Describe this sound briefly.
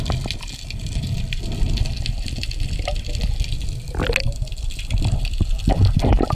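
Sea water splashing and sloshing as a spearfisher gets into the water beside the boat.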